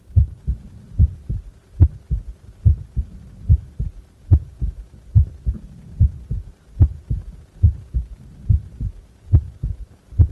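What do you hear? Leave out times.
Human heart beating at rest.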